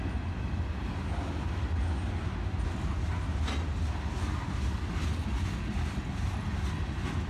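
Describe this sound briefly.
A train rolling past: a steady low rumble with wheels clacking rhythmically over rail joints.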